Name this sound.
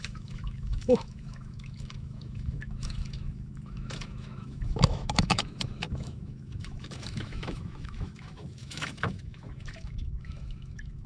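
fish splashing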